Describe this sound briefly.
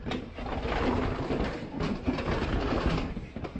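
Downhill mountain bike clattering and rattling at speed as it drops down concrete steps, in uneven surges of noise with brief lulls.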